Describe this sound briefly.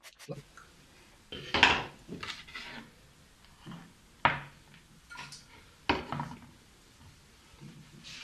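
Carrot being grated on a Korean carrot grater.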